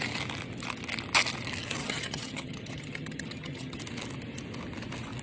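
Crinkling of a clear plastic packet of stickers being handled and opened, with a sharp crackle about a second in, then only faint rustling.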